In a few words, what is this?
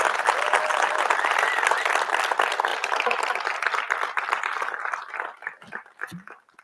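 applause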